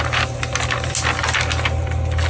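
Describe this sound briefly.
Paper rustling and crinkling, with light taps and clicks, as loose paper pieces are picked through and handled.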